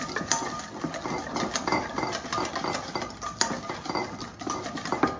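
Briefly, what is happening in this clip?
Wire whisk beating against a stainless steel mixing bowl: a quick, irregular run of light metallic clicks and scrapes.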